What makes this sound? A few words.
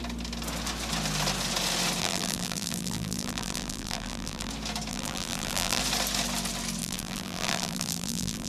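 mini dumper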